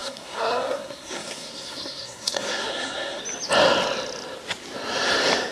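A man's breathing picked up close by a clip-on microphone while he walks: a sniff or breath about every second and a half, the loudest about four seconds in.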